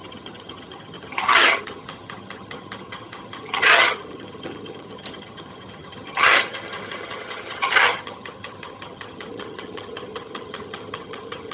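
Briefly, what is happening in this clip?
Small electric motor from an RC toy car running a toy boat's propeller in bathwater, with a fast, even ticking rattle.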